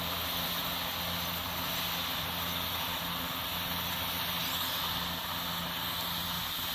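Kubota DC-70 Plus rice combine harvester running steadily under load as it cuts standing rice: a constant diesel engine drone with its threshing machinery.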